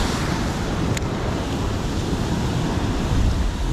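Ocean surf churning against a rocky shoreline, a steady rush of breaking water, with wind rumbling on the microphone.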